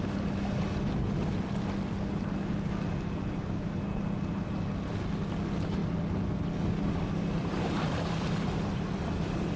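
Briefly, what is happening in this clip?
Harbour-side ambience: wind buffeting the microphone and water lapping, over a steady low mechanical hum, with a few brief stronger gusts.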